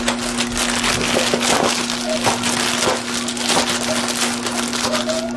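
Plastic poly mailer bag crinkling as it is handled and pulled open by hand: a quick run of short, sharp crackles.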